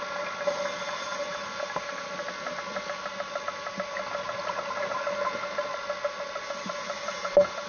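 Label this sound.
machine hum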